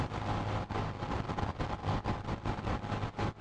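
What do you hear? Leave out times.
Honda motorcycle engine running at a steady cruise, with a low hum under wind rushing over the action camera's microphone.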